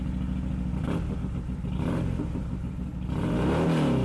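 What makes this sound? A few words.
motorcycle engine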